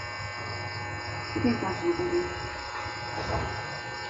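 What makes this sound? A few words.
hum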